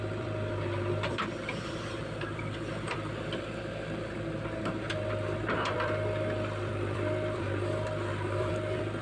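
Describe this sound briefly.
Diesel engine of a JCB 3DX backhoe loader running steadily under load while the backhoe digs and swings soil into a tractor trolley.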